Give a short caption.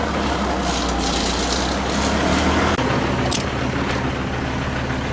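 Semi truck's diesel engine idling steadily, with a few knocks and bumps as someone climbs up into the cab.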